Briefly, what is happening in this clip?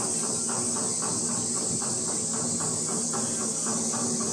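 Steady high-pitched drone of insects singing in summer greenery.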